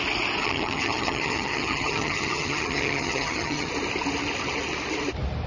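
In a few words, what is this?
water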